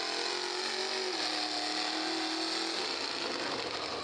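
Mega truck engine running hard under throttle, its pitch held steady, stepping down a little over a second in and fading out about three seconds in.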